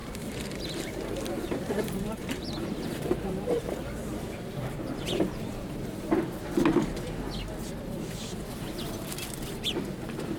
People Wailing in silence: a soft rumor, birds and the replacement of chairs: people entering and leaving the place. (Recorded with Zoom4HN)